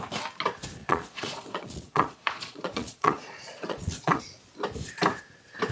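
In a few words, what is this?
ratchet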